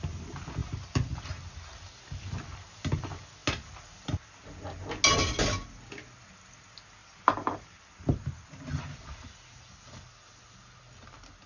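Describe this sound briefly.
Plantain slices frying in shallow oil in a pan, with a steady sizzle, and a wire skimmer clicking and scraping against the pan as the slices are lifted out.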